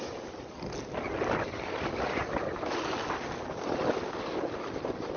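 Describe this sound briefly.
Wind rushing over the microphone and a snowboard scraping over packed, groomed snow while riding downhill, a steady, uneven roar with small scraping surges.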